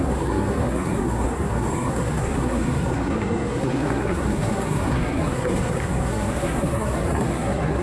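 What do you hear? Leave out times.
Steady low noise of a ride down in a Doppelmayr two-seat fixed-grip chairlift, with a faint hum under it.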